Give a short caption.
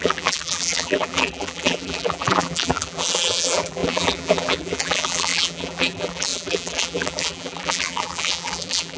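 Close-miked eating of noodles.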